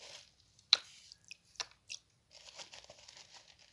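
Salt being handled by the handful. There is one sharp crunch about a second in, three smaller crunches over the next second, then a soft continuous crinkling.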